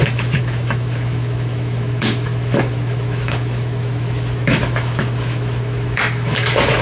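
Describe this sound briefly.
Rustling and scattered clicks and knocks of a canvas messenger bag being packed, a laptop in a fabric sleeve slid in and the flap and straps handled; two sharp clicks stand out.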